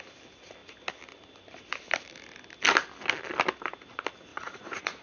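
A beef jerky bag being torn open by hand: light crinkling and ticks at first, then a loud rip about two and a half seconds in, followed by busy crinkling of the bag as it is pulled open.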